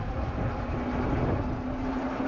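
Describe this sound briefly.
Riding noise on a Super73 electric bike: an uneven wind rumble on the microphone and tyre noise on the road.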